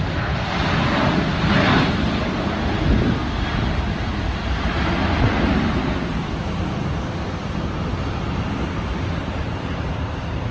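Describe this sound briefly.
Boeing 737 jet engines at takeoff thrust, a steady jet roar as the airliner runs down the runway, lifts off and climbs away.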